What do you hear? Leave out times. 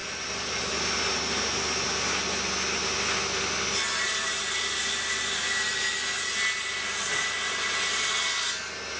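Electric woodworking power tool running with a steady motor whine, working wood.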